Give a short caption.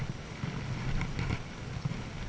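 Clothing rustling and handling knocks against a chest-mounted action camera as an angler moves to grab a landed bass, over a low rumble on the microphone.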